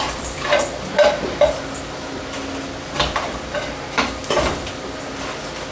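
Hands kneading dough in a stainless steel mixing bowl: irregular soft knocks and clicks of the metal bowl shifting on a wooden board, the sharpest pair about one and a half seconds in, over a faint steady hum.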